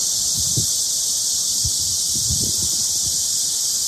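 Steady high-pitched chorus of cicadas, a continuous even drone that does not change.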